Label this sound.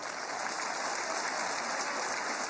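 audience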